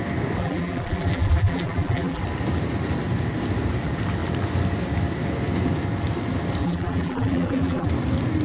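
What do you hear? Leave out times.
HO scale model freight cars rolling slowly past on the track: a steady rattling rumble of small wheels with fine clicks, under a faint steady whine.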